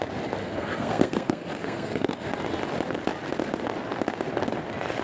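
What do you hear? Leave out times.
Many fireworks and firecrackers going off at once: bangs and crackles in quick succession, with crowd voices underneath.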